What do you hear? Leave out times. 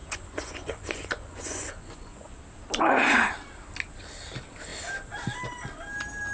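Rooster crowing.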